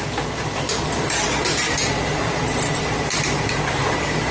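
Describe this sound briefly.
A metal spoon scraping and clinking against a metal kadhai as besan roasting in ghee is stirred: irregular clinks and scrapes.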